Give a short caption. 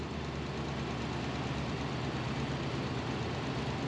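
Supercharged V8 with an LT4 blower idling steadily. The crew suspects one cylinder, number three, has lost compression.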